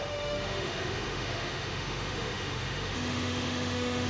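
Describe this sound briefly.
Engine of a fire service aerial ladder truck running steadily.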